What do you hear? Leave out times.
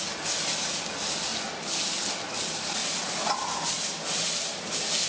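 Shredded cabbage and onion sizzling in a black wok over a gas flame while being stir-fried.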